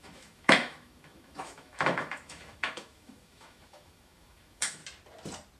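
A handful of separate knocks and clicks, the sharpest less than a second in, from a Macintosh Plus and its cables being handled and unplugged.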